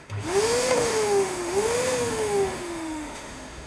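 Air hissing out through the neck of a large white latex link-o-loon balloon as it is let down slightly to soften it, so that it is not too tight. A squealing tone wavers up and down twice, then falls steadily in pitch as the hiss fades.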